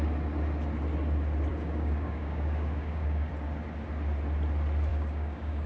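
Steady low rumble of a small shanty boat under way, its motor running with no change in pace.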